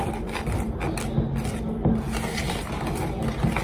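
Utensil stirring and scraping brownie batter in a plastic mixing bowl, with a few sharper knocks against the bowl about two seconds in and near the end.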